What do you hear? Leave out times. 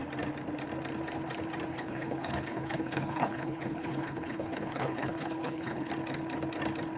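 Domestic electric sewing machine stitching at a steady speed.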